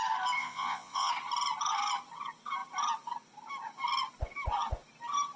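Cranes calling: a quick run of short, pitched calls, some overlapping, that keeps going with brief gaps. Three sharp clicks follow in quick succession about three-quarters of the way through.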